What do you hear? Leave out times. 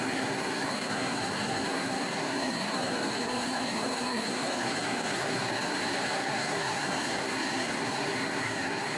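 Overhauled Ford Model T four-cylinder flathead engine running steadily at a fast idle, quiet now that the timing-gear clank is cured.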